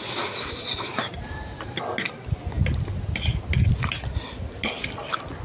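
A metal fork clinking and scraping against a ceramic plate as instant noodles are gathered up, with a few sharp clicks. Close-mic chewing of a mouthful of noodles starts about two seconds in.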